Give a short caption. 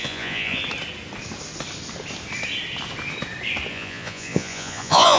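Birds calling in a forest, many short chirps of varying pitch one after another.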